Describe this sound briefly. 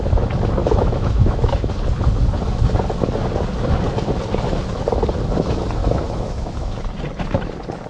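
Wind buffeting the microphone and tyres rolling over rough ground on a moving electric bike, a steady low rumble with scattered knocks from bumps.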